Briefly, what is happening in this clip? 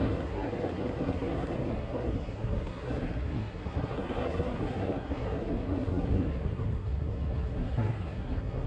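Freight train passing close by on the adjacent track.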